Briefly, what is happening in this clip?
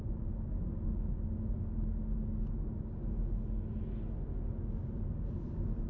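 In-cabin sound of a 2007 Audi A3 Sportback's 1.6 FSI four-cylinder petrol engine running at a steady cruise, with low road and tyre rumble.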